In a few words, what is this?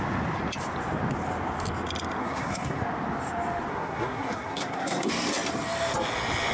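compressor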